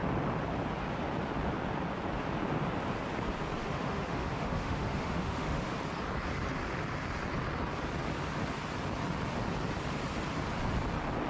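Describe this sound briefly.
Heavy rain falling steadily, a dense even hiss of downpour on the ground and surfaces.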